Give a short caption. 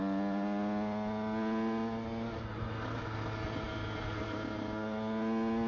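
Honda CR125's single-cylinder two-stroke engine under way, revs climbing and falling again and again, with a few short breaks between climbs as the throttle is shut for gear changes. The owner says the clutch is burnt.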